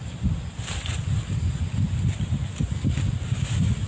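Wind buffeting the microphone: an uneven low rumble that rises and falls in gusts, with light rustling.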